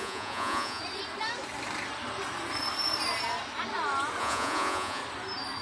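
Many children's voices chattering and calling over a steady wash of street traffic noise.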